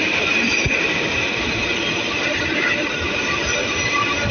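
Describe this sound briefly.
Subway train running on the rails, its steel wheels giving a steady high-pitched squeal over a continuous rumble.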